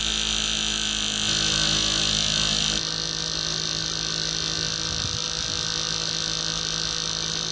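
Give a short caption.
Small model twin-cylinder steam engine of a model boat steam plant running, with a steady high hiss of steam.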